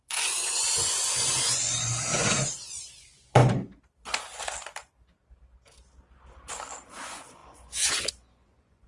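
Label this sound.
cordless drill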